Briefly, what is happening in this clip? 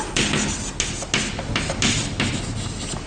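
Chalk writing on a blackboard: a run of short, irregular taps and scrapes as the words are written out.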